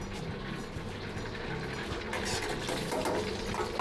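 Metal ladle clanking against a wok a few times, from a little over two seconds in, as cut potato pieces go into the hot oil, over the steady hum of the gas wok range.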